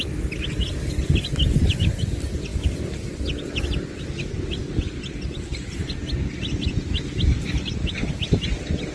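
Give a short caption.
Birds calling in many short, quickly repeated high notes, over a low, uneven rumble.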